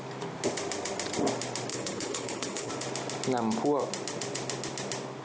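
Gas stove's spark igniter clicking rapidly and evenly while the burner knob is held to light it.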